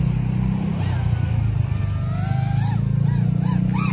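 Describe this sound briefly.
FPV freestyle quadcopter on T-Motor Velox V3.0 1950 kV motors on 6S, its motors whining in repeated swoops that rise and fall in pitch as the throttle is worked in flight. A steady low rumble runs underneath.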